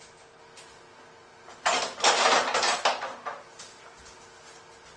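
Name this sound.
kitchen clatter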